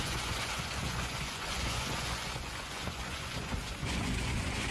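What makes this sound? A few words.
rain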